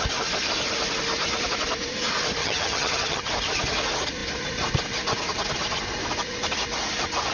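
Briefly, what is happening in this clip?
Vacuum cleaner running as its wand is drawn over car floor carpet, picking up dirt loosened by an air tool: a steady rushing hum with scattered small crackles.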